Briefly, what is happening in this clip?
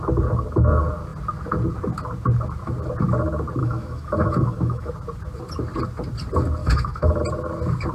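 A boat's engine running steadily, with irregular sharp knocks and thuds over it.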